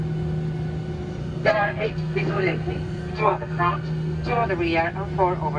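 Steady drone with a low, unchanging hum inside a Boeing 737-800's cabin on the ground. From about one and a half seconds in, a voice speaks over it: the pre-flight safety announcement on the cabin speakers.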